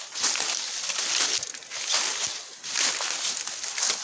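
Footsteps crunching through dry fallen leaves and undergrowth at an even walking pace, a crisp crackle roughly every second.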